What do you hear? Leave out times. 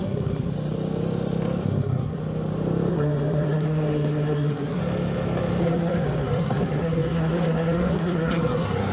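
Motor scooter engine running steadily under way.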